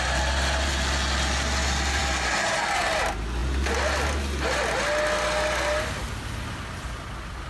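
Electric winch on a Jeep Wrangler's front bumper whining under load as it drags the mud-stuck Jeep forward, over a steady low engine hum. The whine wavers in pitch, cuts out briefly twice around the middle and dies away about five and a half seconds in.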